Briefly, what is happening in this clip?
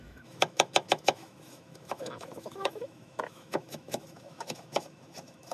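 Kitchen knife chopping watermelon into cubes on a cutting board.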